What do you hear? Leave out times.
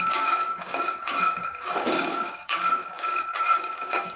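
Puffed lotus seeds (makhana) being stirred and tossed with a spatula in a non-stick pan while they dry-roast.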